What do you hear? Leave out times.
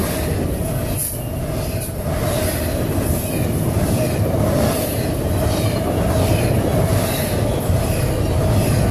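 Double-stack intermodal freight train passing close at speed: a steady rumble and rattle from the cars, wheels clicking over the rail joints, and a steady ringing tone running over the clatter.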